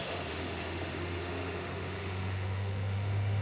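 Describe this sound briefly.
Diesel engines of intercity coaches running as they pull out of a bus station, a steady low hum throughout.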